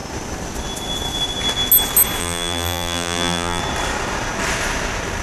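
Hyundai S Series escalator running with a steady mechanical hum, interrupted by a brief dropout to silence just after the start. A faint high whistle comes in and fades out, and about halfway through two short, sharp high beeps sound in quick succession.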